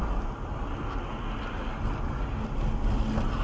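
Car driving along a street at just under 30 mph, with steady road and engine noise heard from inside the cabin through the dashcam.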